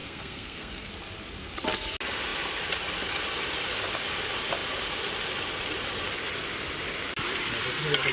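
Raw chicken pieces sizzling in hot oil with fried onions in a large aluminium pot. The sizzle grows louder about two seconds in, and there are a few light clicks near the start and again near the end.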